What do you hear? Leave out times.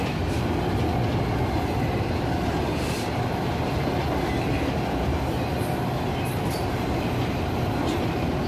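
Intermodal freight train of truck trailers on flatcars rolling past close by: a steady loud rumble and clatter of steel wheels on the rails, with a few sharp clanks.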